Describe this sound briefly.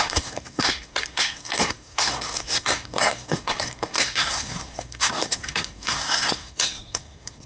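A hockey stick blade scraping and clacking on concrete while stickhandling a plastic street hockey ball and pucks.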